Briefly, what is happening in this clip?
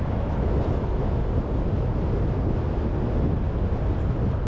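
Steady noise of a car on the move: tyre and road rumble with wind, some of it on the microphone.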